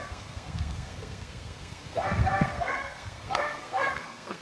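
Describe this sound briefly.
A dog barking in the background.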